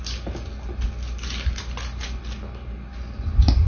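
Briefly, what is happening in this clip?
Fingers working open a small plastic lip-oil bottle.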